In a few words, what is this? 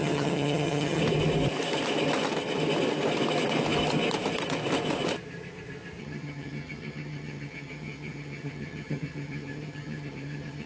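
model locomotive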